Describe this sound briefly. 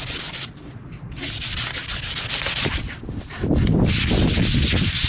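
220-grit sandpaper rubbed by hand up and down a wooden walking stick, a rapid rasping of many short strokes, pausing briefly a couple of times.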